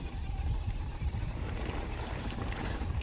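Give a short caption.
Wind rushing over the microphone and a steady rumble of mountain bike tyres rolling over a dirt trail at downhill speed, with scattered small clicks and rattles.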